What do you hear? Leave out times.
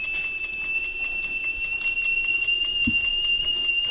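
A stovetop kettle whistling on one steady high note that creeps slowly upward in pitch.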